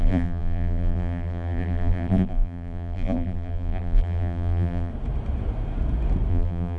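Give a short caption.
Wind rumbling on a bicycle-mounted camera's microphone and tyre noise while riding, with motor traffic passing alongside.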